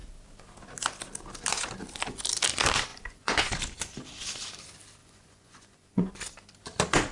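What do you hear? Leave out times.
Printed paper sheet rustling and crinkling as it is handled, lifted and turned over on a cutting mat.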